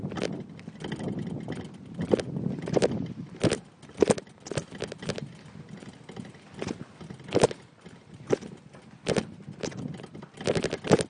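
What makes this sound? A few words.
knocking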